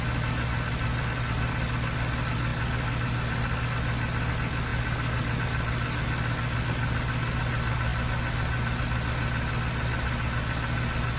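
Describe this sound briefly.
Electric desk fan running at a steady speed: an even motor hum with a low tone and a fainter higher whine over a rush of air.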